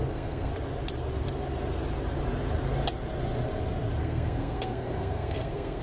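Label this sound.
street ambience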